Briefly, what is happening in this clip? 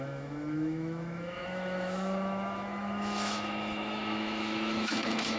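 3D printer's stepper motors whining as the print head moves.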